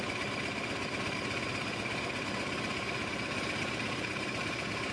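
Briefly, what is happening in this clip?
Heavy unloading machinery on a sand barge, a diesel engine running steadily with several steady whining tones over it.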